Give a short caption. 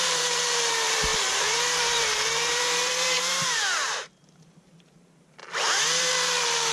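Makita battery-powered electric chainsaw running in three long loud bursts with short pauses between, its motor and chain whine sagging and wavering in pitch as the chain cuts through a fallen log.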